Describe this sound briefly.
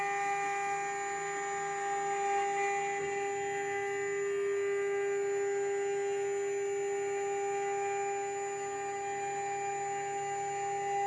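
Multi-head CNC wood engraving router running, its row of spindles giving a steady high-pitched whine made of several held tones.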